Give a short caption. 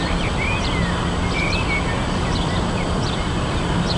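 Outdoor town ambience: a steady wash of background noise with many short, high bird chirps and a few warbling calls scattered throughout, and a low distant hum that comes and goes.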